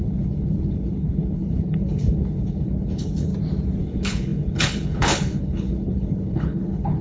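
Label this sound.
rumble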